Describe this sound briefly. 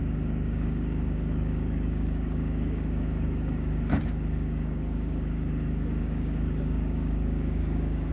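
Class 45 diesel locomotive's Sulzer twelve-cylinder engine running with a steady low drone.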